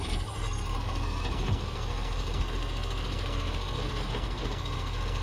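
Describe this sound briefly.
Side-loader garbage truck's diesel engine running as it pulls up and works its automated bin-lifting arm, with air-brake hiss.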